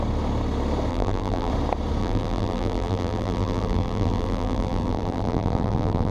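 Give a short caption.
BMW R1250 GS Adventure's boxer-twin engine running at an even pitch while riding, under a steady rush of tyre and wind noise.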